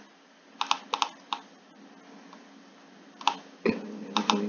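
Scattered clicks from a computer keyboard and mouse, about eight in all, in two small groups, with a low steady hum coming in near the end.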